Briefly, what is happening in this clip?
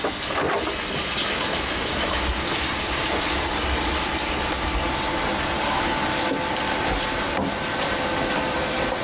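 A fibreglass deck hatch being lifted open.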